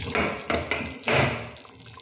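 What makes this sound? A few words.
simmering pot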